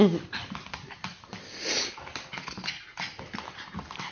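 Yorkshire terrier scuffling and thrashing about on a wooden floor, with light clicks and small dog noises and a short breathy huff about two seconds in.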